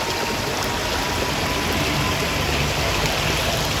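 A small stream, swollen by rain, running steadily over stones in a continuous, even rush of water.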